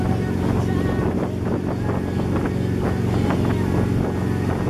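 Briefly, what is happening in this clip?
Towing boat's inboard engine running steadily at wake-surfing speed, with the rush of churning wake water and wind on the microphone.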